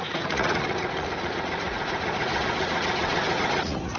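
Steady, dense mechanical rattling like a small engine running, starting just after the start and cutting off abruptly near the end.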